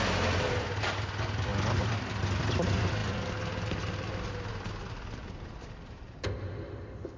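Forklift's propane engine idling, a low steady hum that fades away. Near the end there is a sharp metallic click as a tank hatch latch is worked.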